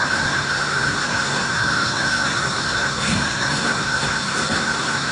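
Steady hiss with a faint high steady tone. Two soft knocks, one a little past halfway and one near the end, come from a knife cutting carrot over a wooden cutting board.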